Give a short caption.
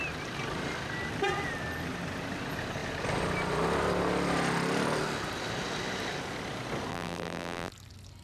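Steady city street traffic.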